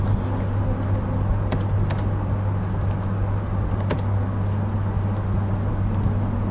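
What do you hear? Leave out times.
Computer keyboard being typed on.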